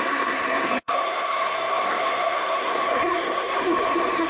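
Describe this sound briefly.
Mini metal lathe running under power, its motor and gears giving a steady mechanical whir.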